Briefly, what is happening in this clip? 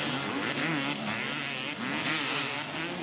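Several motocross dirt-bike engines revving up and down at once, their pitches overlapping and wavering.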